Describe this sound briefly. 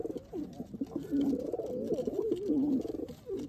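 Domestic pigeons cooing without a break, low repeated coos overlapping one another.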